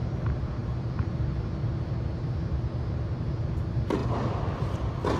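Two sharp tennis ball hits a little over a second apart in the second half, echoing in a large indoor hall, over a steady low hum.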